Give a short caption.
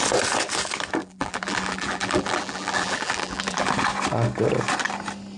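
Crinkling and rustling of a LEGO minifigure packet being torn open and handled, with small plastic pieces clattering onto the desk.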